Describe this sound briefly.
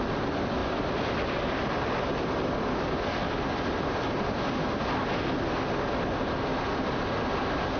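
Yamaha GP1800R SVHO jet ski's supercharged four-stroke engine running steadily at cruising speed under the rush of wind and water.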